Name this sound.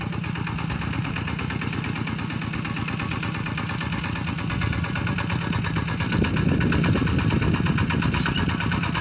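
walking tractor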